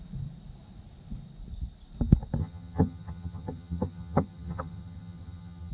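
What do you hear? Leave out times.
Steady, high-pitched chorus of insects.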